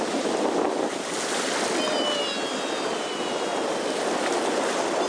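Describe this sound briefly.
Ocean surf washing up the beach in shallow foamy waves, a steady rushing noise, with wind buffeting the microphone.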